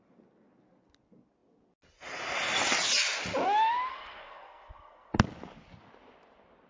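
Firework shell going up with a loud hissing rush and a rising whistle, then bursting with one sharp bang about five seconds in.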